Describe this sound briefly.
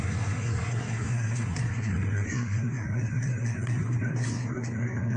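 A motor running steadily with a low rumble, with faint short high chirps now and then above it.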